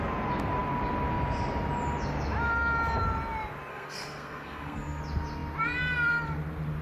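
Cats yowling at each other in a face-off: long drawn-out wails, each rising and then holding a steady pitch, three times.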